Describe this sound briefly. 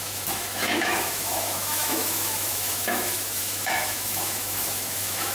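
Finely chopped vegetables sizzling in oil in a steel frying pan on a gas burner, with the pan shaken and tossed.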